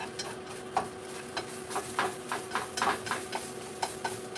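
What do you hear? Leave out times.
Spatula scraping and tapping against a frying pan as eggs are stirred and scrambled, in irregular strokes.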